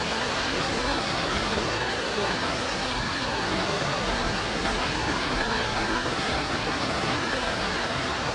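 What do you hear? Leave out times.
Waterfall rushing steadily, with a few brief low rumbles underneath.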